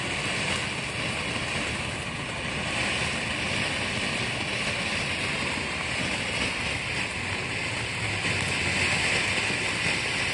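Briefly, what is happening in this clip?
Black Cat 'Big Cat' ground fountain firework spraying sparks, a steady hiss with crackle.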